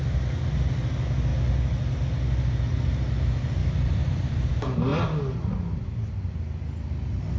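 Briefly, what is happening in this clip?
Ferrari sports-car engines rumbling at low speed as the cars move off.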